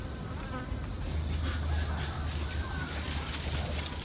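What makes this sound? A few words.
insects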